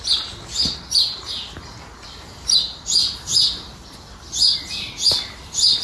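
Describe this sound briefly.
Small birds chirping faintly, short high chirps repeated in runs throughout.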